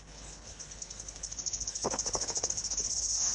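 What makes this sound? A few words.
insect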